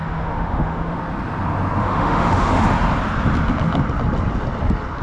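A car driving past on the road: its tyre and engine noise swells to a peak about halfway through, then fades.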